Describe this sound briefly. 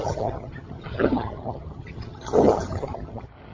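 Water splashing and dripping beside an inflatable packraft as a small zander is let go and the paddle is worked, in uneven bursts.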